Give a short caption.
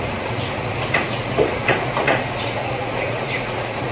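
A spatula tapping and scraping against a cooking pot as vegetables are stirred: a scatter of light clicks.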